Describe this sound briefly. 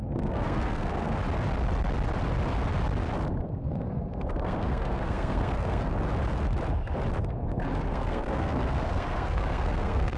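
Rushing air buffeting the rocket's onboard camera microphone as the airframe descends under its flapping drogue parachute. It is a steady, heavy wind rumble whose hiss thins out briefly a few times.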